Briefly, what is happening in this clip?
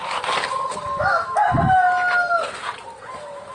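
Zebra doves (perkutut) calling in an aviary, a thin wavering call that carries on steadily.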